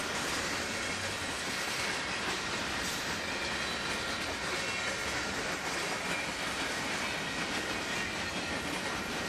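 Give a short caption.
Mixed freight train cars rolling past close by: a loud, steady wheel-on-rail rumble and clatter.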